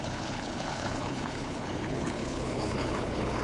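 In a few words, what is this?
bus engine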